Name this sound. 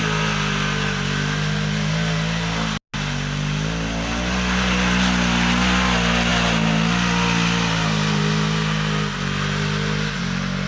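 UTV engine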